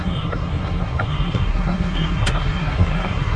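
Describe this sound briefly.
A truck's reversing alarm beeping repeatedly over the steady hum of its engine as the truck backs up.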